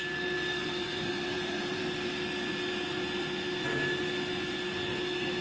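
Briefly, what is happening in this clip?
Twin-spindle CNC nesting router running: a steady whine held at one pitch over an even machine drone, with three sharp clicks spread through it.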